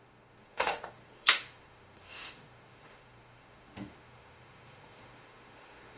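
Tabletop handling noises as a clear plastic palette disc and a palette knife are picked up and set down: two sharp knocks about half a second in, a short scraping swish, then a duller knock and a light click.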